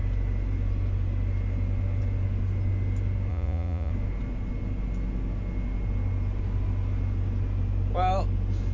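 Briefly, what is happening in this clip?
Fendt 724 tractor's six-cylinder diesel engine and drivetrain running steadily at road speed, heard from inside the cab as an even low drone with a faint steady high whine.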